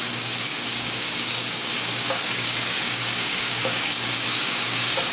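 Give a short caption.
Meat sizzling steadily in hot fat on a plough-disc griddle over a gas burner.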